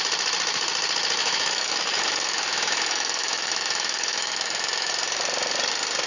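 Milwaukee M18 cordless reciprocating saw running steadily, its rapid back-and-forth stroke working a Klein 72-tooth ratcheting screwdriver through a linkage to drive a screw slowly: a fast, even mechanical rattle.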